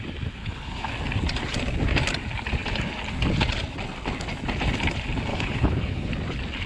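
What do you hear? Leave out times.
Wind buffeting the microphone over the rumble and crunch of mountain-bike tyres on a gravel and dirt trail, with the knocks and rattles of a Sonder Signal Ti hardtail bouncing over rough ground during a fast descent.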